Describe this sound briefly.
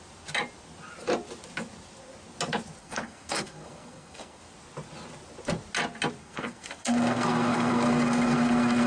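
A few sharp clicks and knocks as a metal workpiece is handled and set in a drill press vise.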